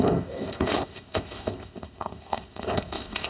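Plastic pry pick clicking and scraping against the metal and plastic casing of a Conner CP2045 2.5-inch hard drive as it is pried apart: irregular small clicks, the sharpest about half a second in.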